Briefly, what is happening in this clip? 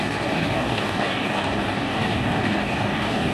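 New Holland CS6050 combine harvester working in wheat: engine and threshing machinery running steadily under load, growing louder as it approaches.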